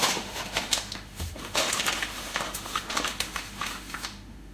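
Crinkling and rustling of ingredient packaging being handled and put away, with many small clicks and knocks, easing off about four seconds in.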